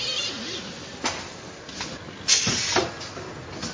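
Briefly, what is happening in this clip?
Car-factory assembly-line noise: short bursts of hiss with metal clicks and knocks.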